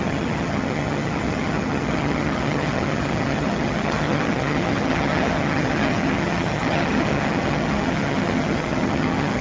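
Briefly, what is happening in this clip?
Heavy surf breaking along a beach.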